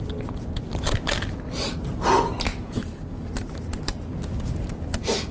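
Scattered small clicks and rustles of a small object being handled in the hands, over faint room tone, the loudest just after a second in.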